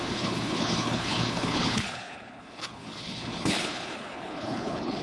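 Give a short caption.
Aerial fireworks bursting.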